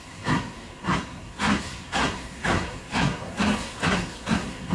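Steam locomotive exhaust chuffing, the LNER B1 4-6-0 'Mayflower' working under steam: a regular series of strong beats, about two a second, quickening slightly as it gathers speed, over a steady hiss of steam.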